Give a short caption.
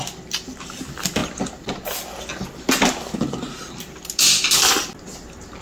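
A person eating ramen: wet slurps and chewing of noodles.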